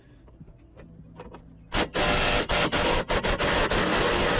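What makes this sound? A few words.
power tool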